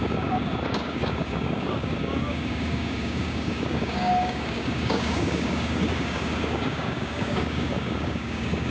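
Steady din of a diesel engine running and a fire hose spraying water, with people's voices over it.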